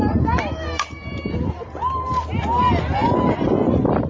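A softball bat strikes the pitched ball with a single sharp crack about a second in. Players and spectators shout afterwards.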